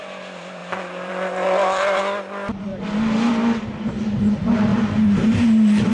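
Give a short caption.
Rally cars driven hard on a tarmac stage, engines revving up and dropping through gear changes.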